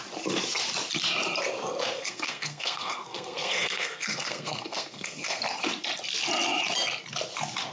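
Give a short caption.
Close-miked eating sounds: wet chewing, lip-smacking and slurping of braised yellow croaker stew and rice. Spoons and chopsticks click against stainless steel bowls throughout.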